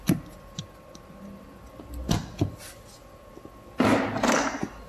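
Pliers gripping and working at a screw stuck in a knobby ATV tyre's tread: a few faint clicks and knocks, the sharpest about two seconds in, then a brief rustle of handling about four seconds in.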